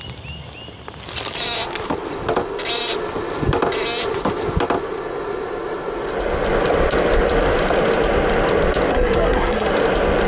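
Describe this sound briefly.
Forge fire being started: a few short puffs of breath blown into a smouldering tinder bundle, with scattered crackling clicks.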